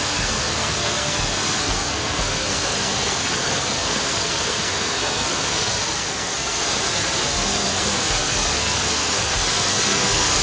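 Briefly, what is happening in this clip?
Steady, even rushing noise of falling water.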